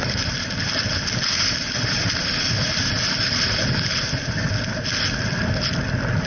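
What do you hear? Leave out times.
Jeep Wrangler JKU Rubicon driving off-road, heard from under the chassis: a steady rumble of tyres, drivetrain and engine with wind on the microphone.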